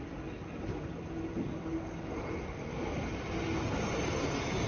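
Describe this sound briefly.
Mumbai suburban local train (electric multiple unit) running, heard from its open doorway.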